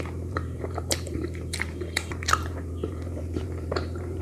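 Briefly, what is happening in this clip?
Close-up eating sounds of wheat fufu and okra soup eaten by hand: wet chewing with many scattered sharp mouth clicks and smacks, over a steady low hum.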